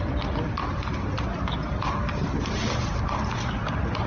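Horses walking on stone paving, their hooves clip-clopping in sharp, unevenly spaced strikes about one or two a second.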